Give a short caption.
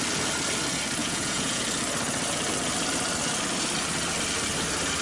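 Chinese-built ATV engine running steadily just after firing up on its newly wired CDI ignition, on its automatic choke.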